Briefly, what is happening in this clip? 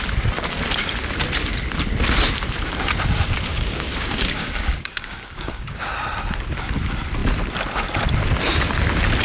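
Mountain bike ridden fast along a forest trail, heard through an action camera's microphone: wind buffeting the mic over tyre noise on the dirt, with frequent sharp rattles and knocks from the bike over bumps.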